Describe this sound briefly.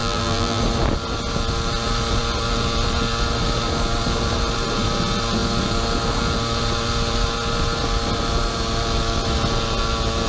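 Small 50cc two-stroke pocket-bike engine on a motorized bicycle running under way, holding a steady, unchanging pitch at cruising speed.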